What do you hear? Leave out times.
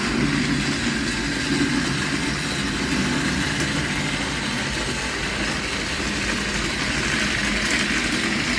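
Battery-powered TrackMaster toy train engine running steadily, its small motor and gearbox whirring as it pulls a train of trucks around plastic track.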